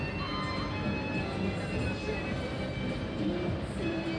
Stadtkern, Essen, Deutschland - essen, kettwiger str, children's merry-go-round
In der Fussgänger - Einkaufszone. Der Klang eines Kinderkarussels während der Ostermarkttage.
In the pedestrian - shopping zone. The sound of a children's merry-go-round during the easter market days.
Projekt - Stadtklang//: Hörorte - topographic field recordings and social ambiences